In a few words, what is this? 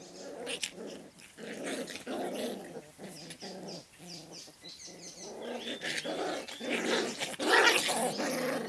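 puppy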